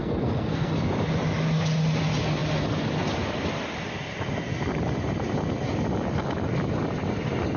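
Sevagram Express, hauled by twin WAG-5 electric locomotives, passing close by on the adjacent line, heard from the doorway of another train: a loud, continuous rumble and clatter of wheels and coaches. A low steady tone sounds from about a half to three seconds in.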